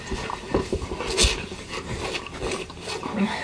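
Two dogs play-fighting: scuffling, light knocks and a few short low vocal sounds from the dogs, with fabric rubbed by hand.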